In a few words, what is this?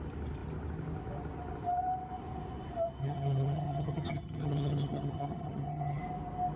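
streetcar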